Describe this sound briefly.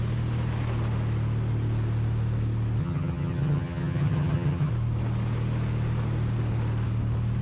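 Motorboat engine running steadily at speed while towing a banana boat, a constant low hum, over the rush of churning wake water and wind on the microphone.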